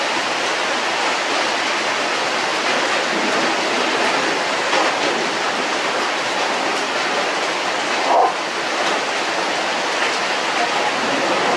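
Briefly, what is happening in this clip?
Young puppies giving a few short whimpers and squeaks over a steady hiss.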